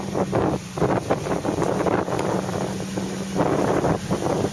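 Wind buffeting the microphone in uneven gusts, with a steady low hum underneath that stops about three and a half seconds in.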